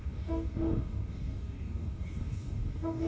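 Approaching Amtrak diesel locomotive sounding its chord horn: two short blasts about half a second in, then a longer blast near the end, over a steady low rumble.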